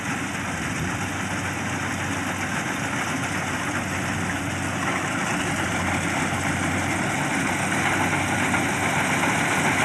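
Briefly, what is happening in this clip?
Kubota DC-70 rice combine harvester running steadily as it cuts and threshes rice, its diesel engine hum mixed with dense machinery noise.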